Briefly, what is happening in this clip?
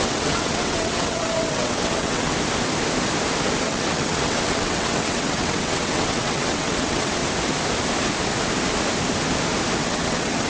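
Avalanche Falls pouring down a narrow rock gorge: a loud, steady rush of falling water.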